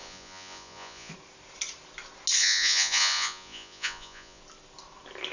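A drink can being cracked open: a burst of sharp snaps and a short hiss about two seconds in, then a single click about a second later.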